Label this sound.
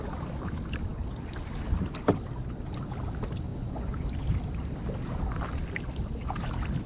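kayak paddle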